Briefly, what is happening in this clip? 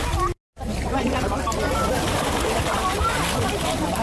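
Children's voices and water splashing in a swimming pool.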